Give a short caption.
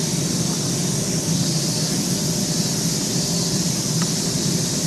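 Steady low hum with an even hiss above it, the background noise of building ventilation machinery.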